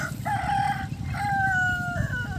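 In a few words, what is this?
rooster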